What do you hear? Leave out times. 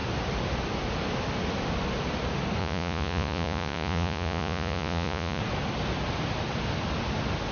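Small waterfall and rapids rushing through a narrow rock gorge.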